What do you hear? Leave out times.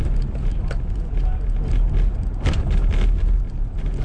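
Road noise heard inside a moving car on wet pavement: a steady low rumble of tyres and engine, with a few light ticks scattered through it.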